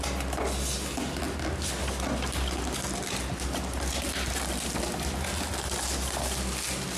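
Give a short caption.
A phone's cardboard retail box being handled and turned over in the hands: irregular light taps and clicks of fingers and box edges against the cardboard, over a steady low hum.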